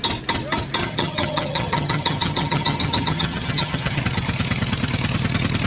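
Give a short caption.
Engine running and revving up, its beats starting slow and speeding up steadily into a fast run.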